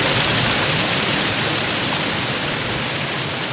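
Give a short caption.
Heavy rain pouring steadily.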